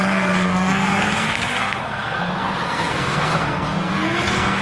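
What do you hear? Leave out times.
Drift cars mid-slide: engines revving up and down with the throttle while the tyres squeal and skid.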